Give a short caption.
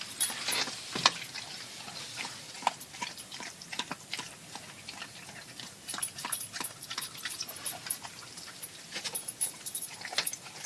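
An Airedale terrier chewing a raw chicken back: faint, irregular crunching and chomping as he breaks up the bone slowly.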